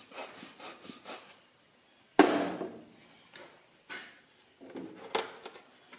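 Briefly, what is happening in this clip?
Hands handling a sand casting mold and a charred wooden block.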